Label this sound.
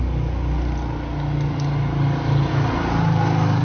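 passing vehicle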